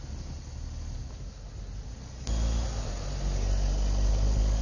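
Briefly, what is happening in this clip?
Motorcycle riding sound from a BMW R 1250 GS Adventure's boxer-twin engine.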